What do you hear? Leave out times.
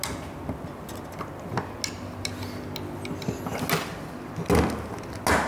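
Irregular small clicks and taps of binding-post terminals and wire leads being handled on a carbon-resistor board as the connection is moved to another resistor.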